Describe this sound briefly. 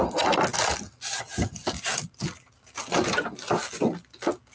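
Thin plastic crinkling and tearing as it is peeled off a Funko Pop vinyl figure's box, in irregular bursts of rustling.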